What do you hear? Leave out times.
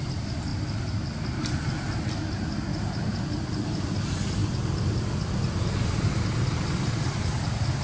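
Steady low rumble of an idling vehicle engine, with a faint high rhythmic pulsing over it.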